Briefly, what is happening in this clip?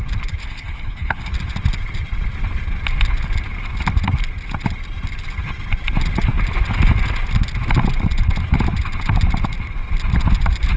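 Flatline downhill mountain bike ridden fast over dirt and gravel: tyres crunching, with frequent sharp knocks and rattles from the chain and suspension, and wind rumble on the microphone.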